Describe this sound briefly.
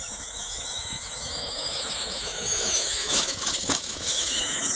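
Tamiya Clod Buster RC monster truck driving on dirt: the high-pitched whine of its electric motors and gearboxes, swelling and fading as it speeds up and slows down.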